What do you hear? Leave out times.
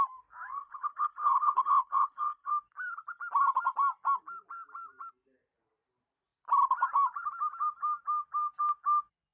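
Zebra dove (perkutut) cooing.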